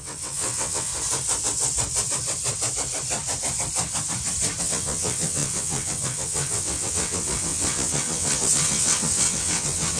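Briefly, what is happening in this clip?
NSW 59 class steam locomotive 5917 working a train away over pointwork.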